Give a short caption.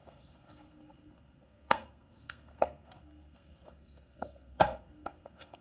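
Hard-shell glasses case handled in the hands, its lid worked open and shut on a broken hinge tied together with cord: irregular sharp clicks and knocks of the shell.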